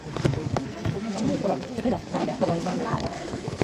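Indistinct voices of several people talking in the background, with scattered light clicks and knocks.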